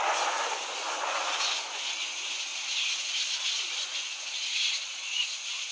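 Massed chatter of a huge flying fox colony, mostly little red flying foxes, during the evening flyout: a dense, steady wash of countless high squabbling calls. A broader rushing sound under it fades over the first two seconds.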